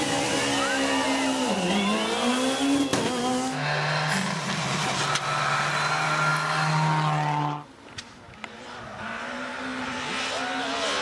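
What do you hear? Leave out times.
Rally car engines, several cars in turn, accelerating hard, revving up and down through gear changes.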